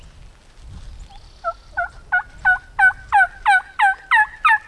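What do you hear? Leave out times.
Hunter calling like a hen turkey on a mouth call.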